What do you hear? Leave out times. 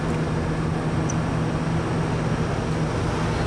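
Road traffic noise: a steady rumble of passing vehicles.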